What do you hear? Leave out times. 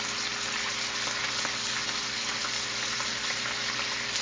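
Rock bass and wild greens frying in a cast-iron skillet with butter and hard cider: a steady sizzle.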